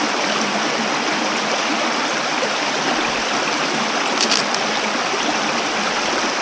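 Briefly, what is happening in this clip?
Shallow, rocky woodland stream running over stones: a steady rush and trickle of water.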